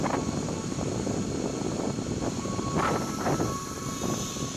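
Kawasaki KLX300SM motorcycle under way: steady wind roar on the microphone over the single-cylinder engine, with a couple of brief louder swells about three seconds in.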